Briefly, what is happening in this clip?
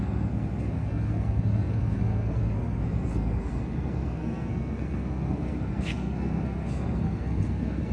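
Steady low hum of a vehicle engine running.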